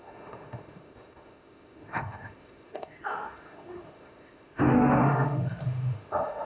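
A few quiet computer keyboard keystrokes and mouse clicks, then, about five seconds in, a longer breathy sigh close to the microphone, the loudest sound.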